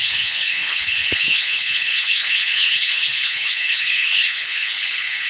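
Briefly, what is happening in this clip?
A dense, shrill chorus of insects, finely pulsing and steady, in a forested coffee plantation.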